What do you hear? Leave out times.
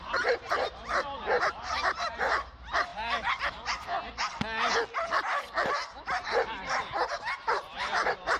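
German shepherd-type dogs barking rapidly and continuously at a decoy with a bite sleeve during protection training.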